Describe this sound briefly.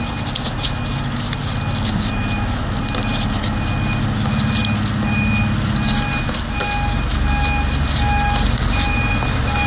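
A vehicle engine rumbling.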